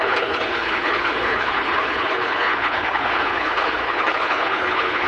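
Heavy diesel construction machinery running close by: a loud, steady mechanical clatter and rumble.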